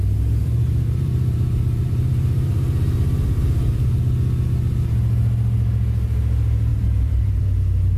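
Chevy truck's V8 running on a newly installed Holley Sniper throttle-body EFI, heard from inside the cab. It has just caught and flares briefly at the start, then settles into a steady fast idle of about 1,300 rpm as the EFI self-learns, with the static timing freshly set at 15 degrees.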